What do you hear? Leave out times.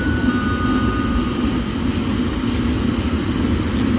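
Container freight train's wagons rolling past on the rails: a steady low rumble of wheels on track.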